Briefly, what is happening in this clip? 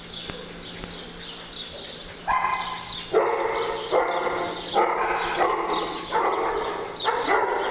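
Dogs barking repeatedly in runs of barks.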